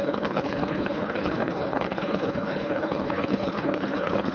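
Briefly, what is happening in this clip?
Road bicycle rolling at about 22 mph, heard through a camera mounted on the bike: a steady hum of tyre and wind noise with a constant low drone, and rapid, irregular clicks and rattles from the bike and road surface.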